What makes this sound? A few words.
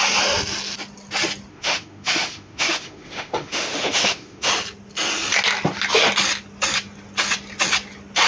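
spray can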